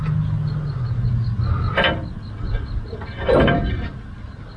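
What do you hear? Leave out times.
Metal clunks from a Chevelle's 12-bolt rear axle as it is let down on a hydraulic floor jack.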